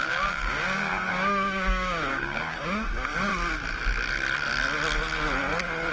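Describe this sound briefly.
Motocross dirt bike engine revving hard and falling off again and again as the rider shifts and brakes through the track, heard close up from a camera on the bike, with a constant low wind rumble on the microphone.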